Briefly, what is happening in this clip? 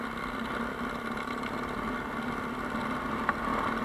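An off-road vehicle's engine running steadily under load as it climbs a rough gravel track. A few sharp knocks from the track surface are heard.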